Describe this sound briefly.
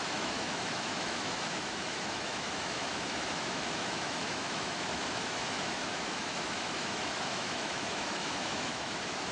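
Sanjo no Taki, one of Japan's tallest waterfalls, pouring steadily: a continuous, even rush of falling water with no breaks or changes.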